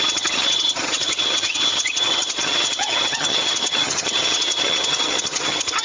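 Horse-drawn rekla racing carts running at speed: a dense, fast clatter of hooves and rattling cart wheels. Over it runs a steady high whine, with a few short rising whistles in the middle and near the end.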